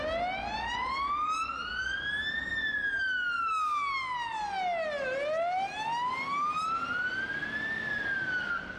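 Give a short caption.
A 2007 Scania P270 fire engine's siren in slow wail mode.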